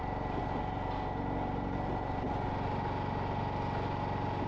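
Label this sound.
impact wrench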